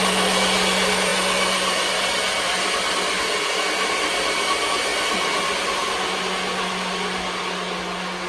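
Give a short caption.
NutriBullet blender blending unhulled hemp seeds with spring water. First come a few clicks and knocks as the blade cap is screwed on and the cup is seated.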